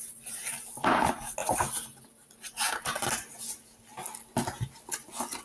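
Hardcover picture book being handled close to the microphone as a page is turned and the book is moved: irregular rustles, taps and clicks, loudest about a second in and again in a cluster near the end.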